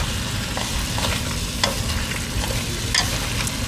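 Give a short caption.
Chopped snake meat sizzling in a metal wok as it is stir-fried with wooden chopsticks, the chopsticks now and then clicking sharply against the pan.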